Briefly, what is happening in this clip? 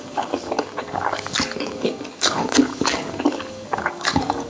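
Close-miked chewing and biting of braised pork (lechon paksiw) and rice: a run of short wet mouth clicks and smacks.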